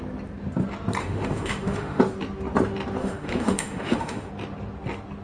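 Close-miked chewing of a mouthful of fried rice and chicken, with irregular wet clicks and smacks, while fingers gather rice on a stainless steel tray. A faint steady low hum runs underneath.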